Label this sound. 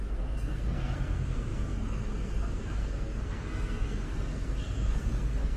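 street traffic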